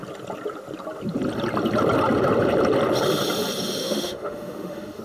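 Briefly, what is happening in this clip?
Scuba diver breathing through a regulator underwater: hissing and bubbling throughout.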